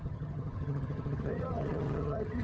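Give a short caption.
Motorcycle engine running at low speed with an even pulsing beat, picked up close from the rider's seat.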